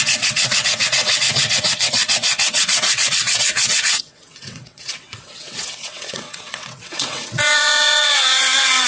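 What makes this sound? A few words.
hand sanding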